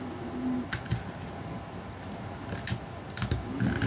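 Hard plastic action figure and its plastic staff being handled: a few light clicks and taps, one about a second in and a quick cluster near the end, as the staff is tried against the figure.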